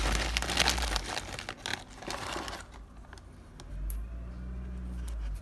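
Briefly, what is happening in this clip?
Clear plastic bag crinkling as hands dig through bagged resin kit parts.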